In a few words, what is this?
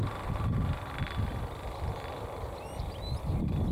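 goldfinch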